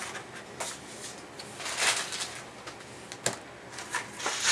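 A sheet of paper being handled and rustled in short, irregular bursts, with one sharp click about three and a half seconds in.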